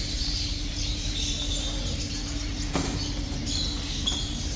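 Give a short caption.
Many small caged finches chirping and twittering at once, high and overlapping.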